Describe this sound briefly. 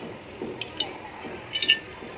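Aluminium pot heating with a little oil on a gas burner, giving off scattered, irregular sharp ticks and small crackles.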